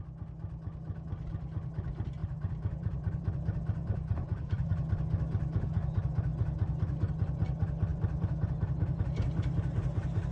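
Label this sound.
tractor engine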